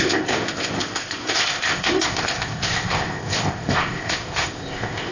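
Xiangqi pieces clicking and clacking as they are set down and slid on a wooden board and knocked together in the hand: a rapid, irregular run of sharp clicks that thins out near the end.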